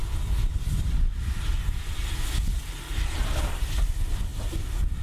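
Wind buffeting the microphone in a steady, uneven low rumble, with a faint hiss over it.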